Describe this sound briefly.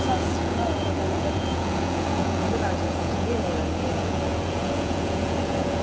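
Compact street sweeper running steadily, its engine humming low under the noise of its brooms on the paving.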